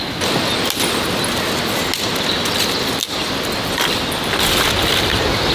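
Dry sticks cracking sharply as they are picked from a pile and gathered by hand: three loud cracks about a second apart, then softer clatters. Near the end, a low rustle and thump as the bundle of twigs is handled.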